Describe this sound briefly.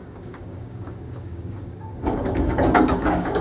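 KMZ passenger lift arriving at a floor: the low hum of the moving car fades as it comes to a stop.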